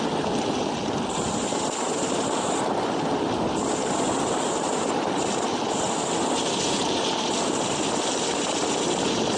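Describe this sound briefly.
Steady rushing wind and road noise while riding a Kaabo Wolf Warrior electric scooter at speed, with wind on the microphone.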